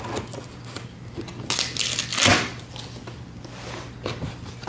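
A cardboard shipping box being opened: flaps pulled back and packing rustling and crinkling, with one sharp thump about halfway through.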